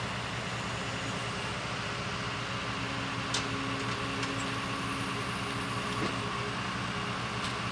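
Truck engines idling at the scene, a steady low hum, with a couple of faint clicks about halfway through.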